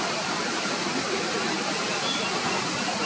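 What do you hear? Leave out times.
Steady rush of flowing water, an even hiss that does not change. A few faint, short high chirps sound barely above it.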